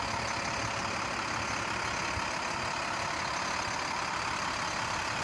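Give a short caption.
International DT466 inline-six diesel of a 2007 International 4400 dump truck idling steadily.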